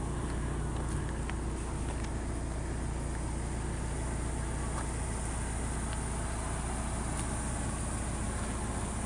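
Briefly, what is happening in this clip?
An engine running steadily at an even pitch, with a steady high hiss above it.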